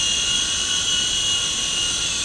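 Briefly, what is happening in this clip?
U13A remote-control toy helicopter flying: a steady high-pitched whine from its small electric motors and rotor, wavering slightly in pitch.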